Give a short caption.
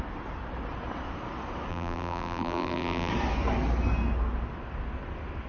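Road traffic.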